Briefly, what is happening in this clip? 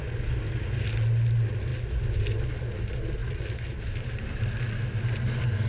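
Loud, steady rumble of road and wind noise picked up by a camera mounted on the outside of a vehicle driving past snow plows on a snow-covered freeway, with scattered crackling clicks throughout.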